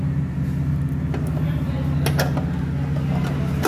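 A steady low hum runs throughout, with a few light clicks and one sharp knock near the end.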